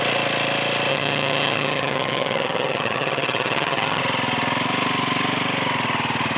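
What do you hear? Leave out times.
Dirt bike engines running at low speed, the revs rising and falling with short blips of throttle, as the bikes are eased through a slow technical section.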